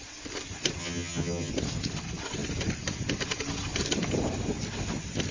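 Wind buffeting the microphone and tyre rumble from a moving bicycle, with scattered light clicks.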